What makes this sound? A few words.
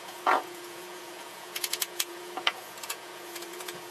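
saw handling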